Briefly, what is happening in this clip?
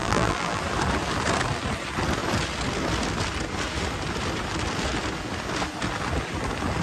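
Riding a snowmobile at speed over packed, tracked snow.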